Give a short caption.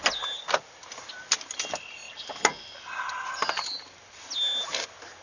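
Camera handling noise: a string of sharp clicks and knocks while the camera is moved about and set down, with a few short high squeaky chirps between them.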